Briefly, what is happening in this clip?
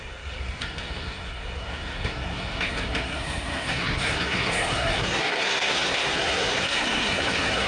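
EWS Class 66 diesel locomotive, a two-stroke V12, growing louder as it approaches and passes.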